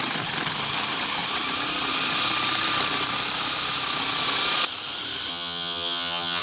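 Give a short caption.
Power drill with a 1-inch spade bit boring down through a wooden wall top plate, running steadily under load with a faint motor whine.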